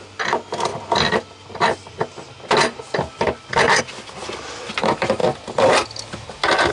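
Irregular clicks, knocks and scrapes of screws and a metal mounting plate being handled as the screws are pushed through the plate's holes.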